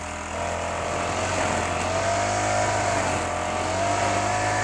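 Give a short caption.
Honda GX35 four-stroke brush cutter engine running at high speed while the trimmer head cuts grass, its pitch wavering up and down.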